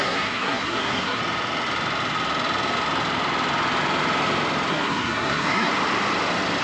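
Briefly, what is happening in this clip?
Car engines running, with the engine note shifting up and down in pitch a few times as cars move off.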